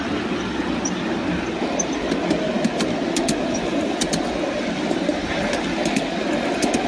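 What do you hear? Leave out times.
Coal-fired 3½-inch gauge live-steam model locomotive running steadily on a raised track: the quick beat of its exhaust and running gear blended with the rattle of wheels and the riding truck on the rails, with scattered sharp clicks.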